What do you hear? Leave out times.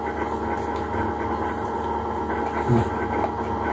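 A steady background hum of a small room, with faint scratching of a pen writing on a small slip of paper and a few light clicks of paper being handled.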